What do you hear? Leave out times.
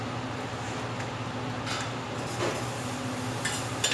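Metal utensils clinking and scraping against a stainless steel tray and pot, in scattered short knocks, over the steady low hum of kitchen machinery.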